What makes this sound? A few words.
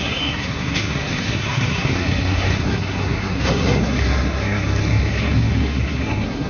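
vehicle engine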